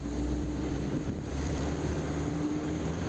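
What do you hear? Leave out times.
Truck engine running and road noise heard from inside the cab while driving.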